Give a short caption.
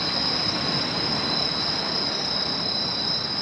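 Sea waves washing and breaking against a rocky shore.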